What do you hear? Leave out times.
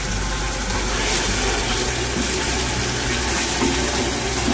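Beef chunks sizzling in hot oil in a pressure cooker as they are stirred with a wooden spatula to brown them.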